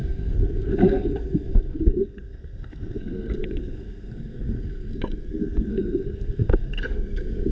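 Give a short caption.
Muffled water noise recorded underwater.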